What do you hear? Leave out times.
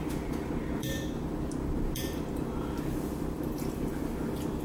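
Forks clinking and scraping against dinner plates while eating.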